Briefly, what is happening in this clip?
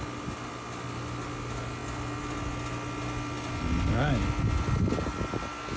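A steady mechanical hum, broken a few times by short stretches of low, murmured speech.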